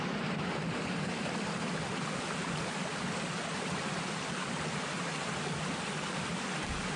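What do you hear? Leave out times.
Steady hiss of water, like rain or running water.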